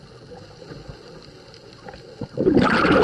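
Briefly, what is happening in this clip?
Scuba diver breathing through a regulator underwater.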